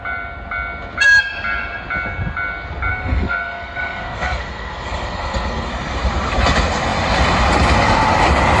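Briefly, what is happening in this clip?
KiHa 283 series diesel express train passing through a station at speed.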